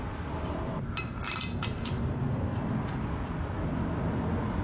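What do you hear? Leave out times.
Steel steering box adapter plate and its bolts being fitted by hand against the truck's frame rail.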